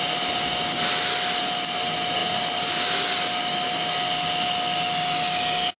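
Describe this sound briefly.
DC stick welding arc on aluminum plate, running as a steady hiss with a steady high tone under it.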